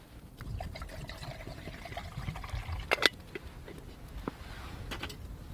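Water pouring into a small metal pot for about two seconds, then a sharp knock about two and a half seconds in as the pot is set on the campfire grill, with a fainter knock near the end.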